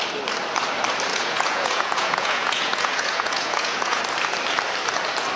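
Audience applauding, many hands clapping together, swelling up just after the start, with crowd voices underneath.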